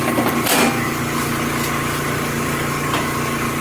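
A single sharp knock about a second in, over a steady hum with a few steady tones.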